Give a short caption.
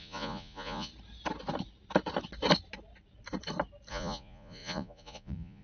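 A small knife slicing through a red onion onto a small clay chopping board.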